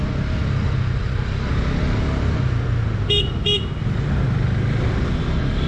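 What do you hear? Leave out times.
KTM RC 390's single-cylinder engine running steadily as the motorcycle rides through city traffic.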